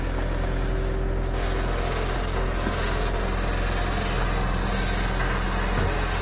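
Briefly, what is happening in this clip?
Diesel engine of a Sumitomo long-reach excavator running steadily under load, with a hiss from its hydraulics as the boom swings and the bucket works.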